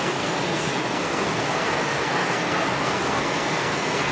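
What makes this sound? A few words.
freight train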